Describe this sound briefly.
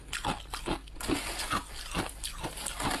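Close-miked crunching and chewing of mouthfuls of white freezer-frost ice, many sharp crunches in quick succession.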